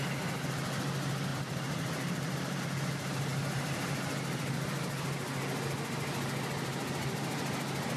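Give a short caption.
Robinson R44 Raven II helicopter in flight, heard from inside the cabin: its Lycoming six-cylinder engine and rotors make a loud, steady drone with a strong low hum.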